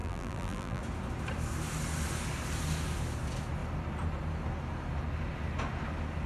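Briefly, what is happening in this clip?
Steady low drone of heavy diesel machinery working at a railcar unloading site, with an excavator lifting material out of the railcars.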